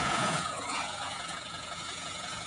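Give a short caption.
Diesel engine of a loaded Eicher tipper truck pulling slowly across soft ground.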